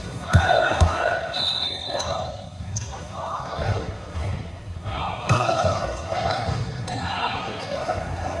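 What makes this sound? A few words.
volleyball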